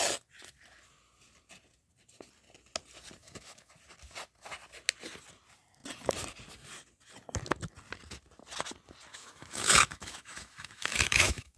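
A paper mailing envelope torn open by hand, then rustled and handled, with several louder bursts of paper noise.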